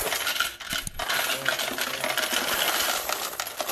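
A heap of coins poured from a cardboard box into the hopper of an electric coin counter, a continuous dense clatter of coins sliding and clinking against each other, with a brief break about a second in.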